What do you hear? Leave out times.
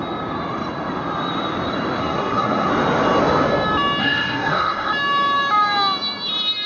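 Emergency vehicles' two-tone sirens sounding over steady road noise.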